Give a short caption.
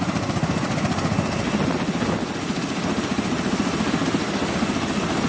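MV-22B Osprey tiltrotor running on the ground with its proprotors turning, its twin turboshaft engines and rotors making a steady, even rush of rotor and turbine noise.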